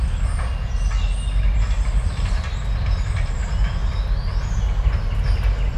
park Pszczelnik, Siemianowice Śląskie - park ambience /w levelling works
lorries going back and forth, dumping rubble and levelling it, near park Pszczelnik, Siemianowice Śląskie
(Sony PCM D50, DPA4060)
Siemianowice Śląskie, Poland, 21 May 2019